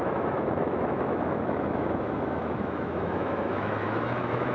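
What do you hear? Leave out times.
A motor vehicle on the move: a steady low engine note that rises and falls in pitch a few times as the speed changes, under a constant rush of wind noise on the microphone.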